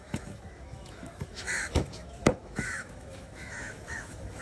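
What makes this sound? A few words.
knife chopping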